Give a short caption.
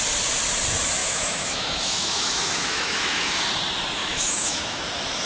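Rushing water of a waterfall and the stream below it: a loud, steady hiss of falling water.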